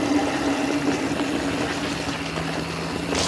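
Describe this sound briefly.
Mountain bike riding on a dirt track: steady tyre-rolling and wind noise on a small action camera.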